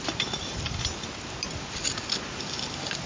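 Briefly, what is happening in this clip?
Small, irregular clinks and clicks of metal pliers poking and rummaging among charcoal, ash and broken terracotta roof-tile shards.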